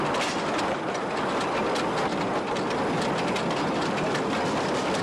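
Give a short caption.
Small narrow-gauge locomotive running along the track, heard loud and close from on board: a steady, unbroken running noise.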